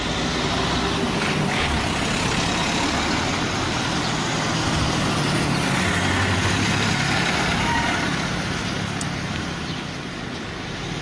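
A motor vehicle driving past, its engine and tyre noise swelling to a peak about six and a half seconds in and then fading away.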